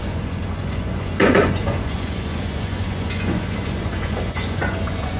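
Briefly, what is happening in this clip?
A spoon knocking against a pot of stew during stirring.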